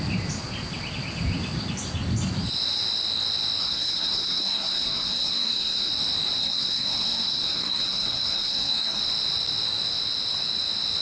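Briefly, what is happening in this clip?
Crickets trilling steadily in a high, unbroken chorus of several pitches.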